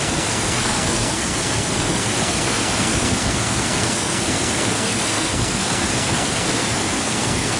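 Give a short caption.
Waterfall plunging into a pool: a loud, steady rush of falling water.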